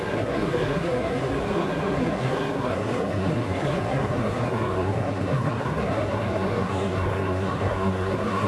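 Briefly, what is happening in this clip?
A train running past, a steady unbroken noise of wheels on rails.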